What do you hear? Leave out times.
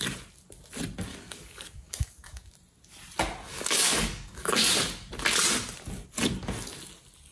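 Hands squeezing, poking and folding a large lump of slime: irregular bursts of squishing and clicking.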